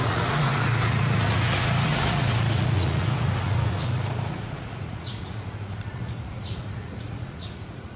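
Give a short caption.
A motor vehicle passes.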